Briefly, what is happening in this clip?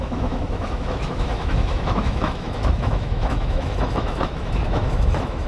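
Narrow-gauge steam train approaching and running close past beneath, the locomotive working with a fast rhythmic beat and its carriages rattling over the rails.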